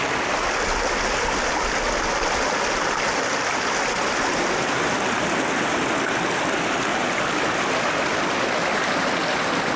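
Creek water rushing steadily over rock ledges and small rapids.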